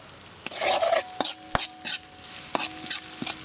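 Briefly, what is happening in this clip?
A metal ladle stirs and taps chopped chilli and aromatics frying in oil in a metal wok.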